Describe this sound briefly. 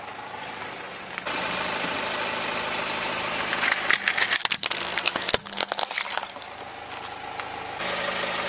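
A car engine runs at idle while its tyre rolls over plastic toy cars, with many sharp cracks and snaps of breaking plastic.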